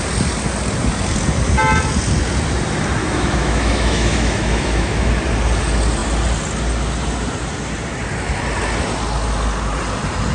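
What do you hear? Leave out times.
Roadside traffic: a steady low rumble of passing cars.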